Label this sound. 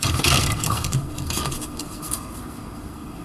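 plastic sprues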